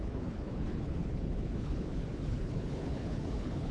lagos, beach, atlantic ocean
the stormy waves of the atlantic ocean reach the stony beach, recorded in the early evening
soundmap international - social ambiences, topographic field recordings